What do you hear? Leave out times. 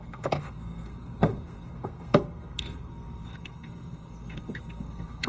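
Scattered sharp clicks and light knocks as wire connectors are handled and hooked to a truck horn's terminals, over a steady hum.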